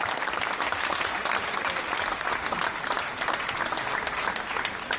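Crowd applauding, a dense patter of many hands clapping that thins to scattered claps near the end.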